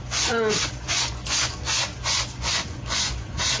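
Trigger spray bottle squirting soapy water onto window air conditioner coils: a steady run of short hisses, about two a second.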